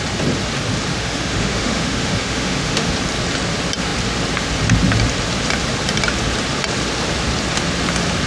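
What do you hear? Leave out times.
Thunderstorm at night.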